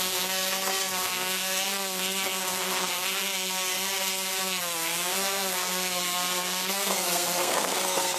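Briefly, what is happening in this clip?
Quadcopter drone's propellers and motors buzzing close to the microphone in flight, a steady hum over a strong hiss.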